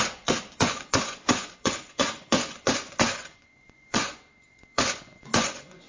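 A hammer striking the top of a metal tin-can coin bank to break it open: a quick run of about three blows a second, then a pause and three more spaced-out blows.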